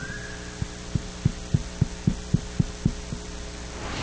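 A run of about ten soft, muffled low thumps, roughly three a second, over a faint steady hum.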